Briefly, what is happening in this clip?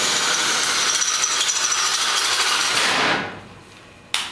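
Handheld power drill boring through sheet metal, with a high whine whose pitch wanders.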